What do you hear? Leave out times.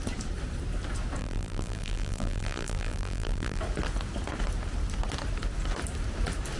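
Light rain.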